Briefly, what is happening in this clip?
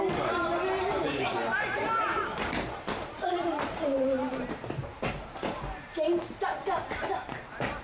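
Indistinct talking and chatter of people close to the microphone.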